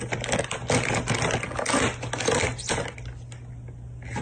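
Plastic snack bag of peanuts crinkling and crackling as it is handled and opened. The quick, irregular crackles go on for about three seconds, pause for about a second, and start again near the end.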